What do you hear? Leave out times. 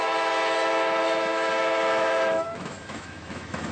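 Diesel freight locomotive's multi-chime air horn sounding four blasts, long, long, short, long: the standard grade-crossing signal. Underneath are the rumble of the passing locomotives and the clatter of wheels over the rails.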